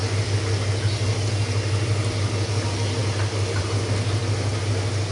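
A steady low hum under a faint, even hiss. The oil with whole spice seeds in the iron kadai is heating quietly, with no loud crackling or sizzle.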